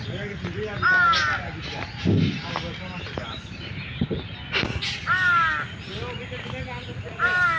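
A bird calls three times, each call arched and about half a second long, spaced a few seconds apart. A single sharp click comes just before the second call.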